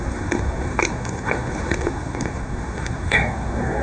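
Close-miked chewing of food with soft wet mouth clicks, about two a second. A sharper click comes a little past three seconds in, as a glass of juice is raised to the lips to drink.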